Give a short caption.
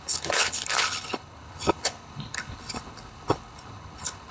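Tarot cards being drawn from the deck and laid onto the table spread: an irregular string of sharp card snaps and clicks.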